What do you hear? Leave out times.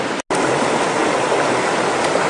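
Steady rushing of a shallow stream over rocks.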